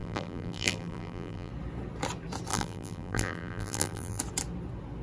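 Pokémon trading cards being handled and a holo card slid into a clear plastic sleeve: faint, scattered rustles and light flicks of card and plastic, a few more together in the second half.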